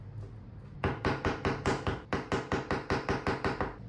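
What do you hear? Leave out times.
A knife chopping raw salmon and sea bream into small dice on a plastic cutting board.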